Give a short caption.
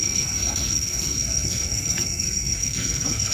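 Crickets chirping in a steady, high-pitched, unbroken trill, faint.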